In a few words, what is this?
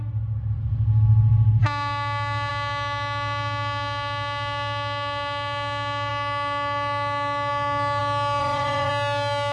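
train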